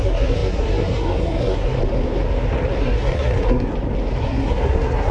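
Loud, steady wind rush buffeting an action camera's microphone as a road bike descends at speed, with rumble from the road.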